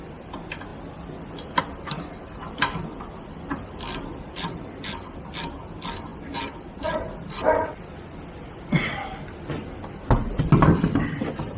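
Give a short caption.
Clicks and clunks of hand work at a car's wheel hub and wheel.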